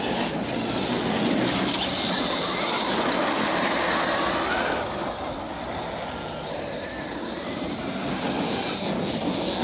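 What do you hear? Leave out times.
Brushless electric Traxxas RC truck running laps on sandy dirt.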